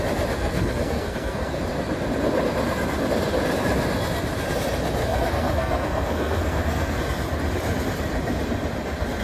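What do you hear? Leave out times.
Freight train of tank cars rolling past: a steady rumble with the clatter of wheels over the rail joints.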